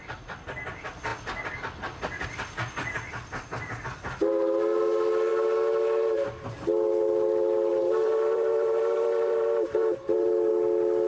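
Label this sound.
steam locomotive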